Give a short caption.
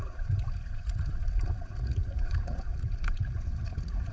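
Water sloshing and gurgling around a camera held just below the sea surface, over a steady low rumble with many small scattered clicks.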